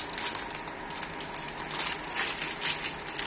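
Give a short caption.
Clear plastic bag around a TV remote crinkling as it is handled and its buttons are pressed through it: a scattered run of small crackles and clicks.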